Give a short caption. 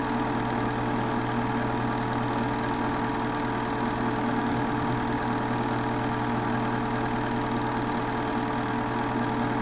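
A machine running steadily.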